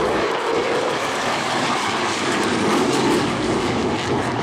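Loud, steady jet engine noise from the twin Eurojet EJ200 turbofans of an RAF Typhoon FGR4 flying a display pass.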